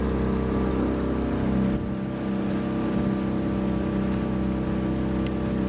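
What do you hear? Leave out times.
Small fishing boat's engine running steadily under way, with water rushing from the wake.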